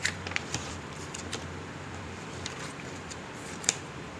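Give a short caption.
Handling noise from a paper instruction manual being pulled out, unfolded and leafed through.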